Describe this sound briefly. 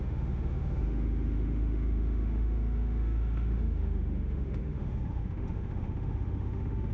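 Vehicle engine running steadily under way, with road noise.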